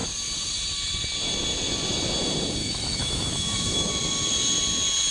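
Zipline trolley pulleys running fast along a steel cable, a steady high whine under loud rushing wind on the microphone.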